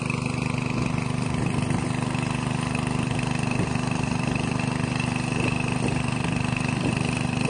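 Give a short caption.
Small petrol engine of a water pump running steadily.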